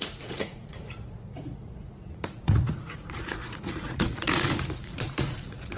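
Plastic shrink wrap crinkling and tearing as it is peeled off a cardboard trading-card box, with a single sharp thump about two and a half seconds in and the densest crinkling a second or so later.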